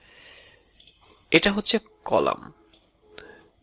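Two short mumbled fragments of a man's voice about halfway through, with a few faint computer mouse clicks around them in an otherwise quiet stretch.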